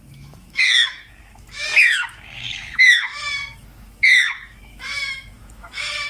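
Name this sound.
parrot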